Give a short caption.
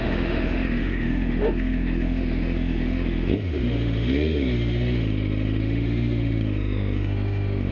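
Suzuki GSX-R1000 inline-four engine running at low revs on a rough gravel track, its pitch rising and falling with the throttle.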